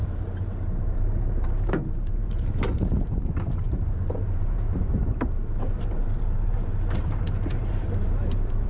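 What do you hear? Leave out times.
Sportfishing boat's engine running with a steady low rumble.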